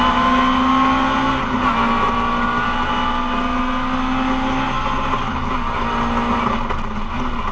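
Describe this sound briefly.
Rally car engine at racing speed, heard from inside the cockpit.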